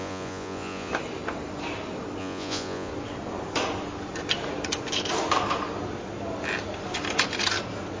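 Light metal clinks and taps of an alternator and brackets being handled and fitted onto a Mercedes-AMG V8 engine, scattered through the middle and latter part, over a steady factory hum.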